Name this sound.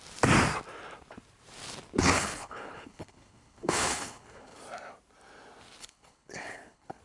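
breathing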